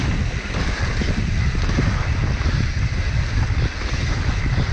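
Heavy wind buffeting on the microphone over the rumble of a mountain bike rolling fast down a dirt trail, with short knocks and rattles from the rough ground.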